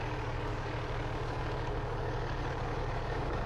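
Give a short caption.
Fire truck's diesel engine running steadily with an even low hum.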